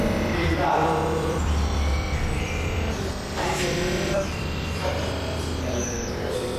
Via O. Caosi, Serra De Conti AN, Italia - Young couple quarreling masked for their privacy
Sony Dr 100. Sorry for editing with a Time Stretch Random plugin (Intelligent Device's Slip & Slide in dual mono mode w/differerent settings) to keep the listeners for understanding their dialogue, for privacy. Place with many swallows flying around.